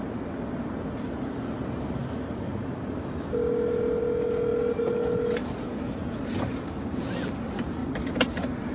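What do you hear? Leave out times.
Telephone ringback tone heard over a mobile phone's speaker while a call is placed.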